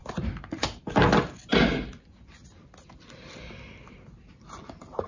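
Tarot cards handled over a wooden table: a few sharp taps and knocks in the first two seconds, the loudest near two seconds in. These are followed by a brief soft rustle of cards sliding through the hands and a few faint clicks near the end.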